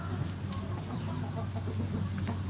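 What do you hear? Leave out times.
Chickens clucking.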